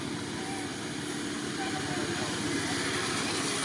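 Low, steady engine rumble, like a vehicle running, growing louder near the end.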